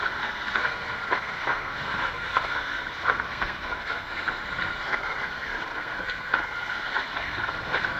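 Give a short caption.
Water rushing and splashing along the hull of a Fanatic Ultra Cat windsurfing longboard under sail: a steady wash broken by frequent small splashes.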